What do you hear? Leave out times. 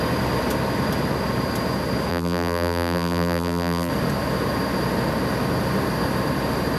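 Steady drone of idling vehicle engines, unbroken.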